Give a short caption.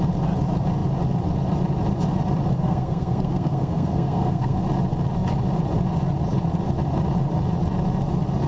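Steady in-flight cabin roar of a Boeing 777-300ER heard at a window seat: engine and airflow noise, heaviest in a low hum, unchanging throughout.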